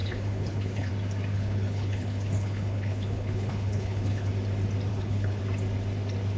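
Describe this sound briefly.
Reef aquarium running: a steady low pump hum with faint trickling and many small scattered drips of circulating water.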